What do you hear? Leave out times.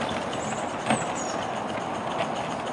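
Accucraft 16 mm scale live-steam Hunslet tank locomotive running slowly with a goods train.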